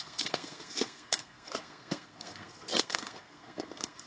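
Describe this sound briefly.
Trading cards being handled and one slid into a clear plastic penny sleeve: scattered soft rustles and light clicks of card stock and plastic.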